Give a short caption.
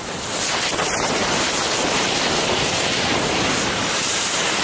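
Several anar cone fountain fireworks burning together, a loud steady hiss of spraying sparks.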